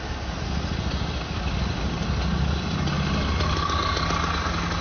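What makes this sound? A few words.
vehicle engine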